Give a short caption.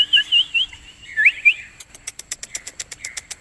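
A person whistling a string of high, warbling phrases with quick up-and-down trills and short gaps between them, a call coaxing young puppies to come and walk.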